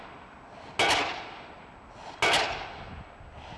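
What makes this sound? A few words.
pile driver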